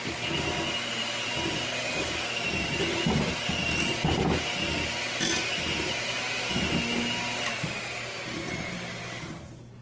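Electric hand mixer running steadily, its beaters churning thick chocolate cake batter in a mixing bowl, with a couple of knocks about four and five seconds in. Its whine drops slightly before the motor cuts off near the end.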